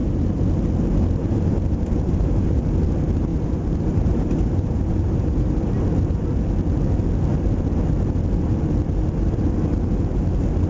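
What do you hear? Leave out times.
Steady low-pitched drone of a Boeing 737-800 airliner's cabin, the noise of the engines and air moving through the plane, unchanging throughout.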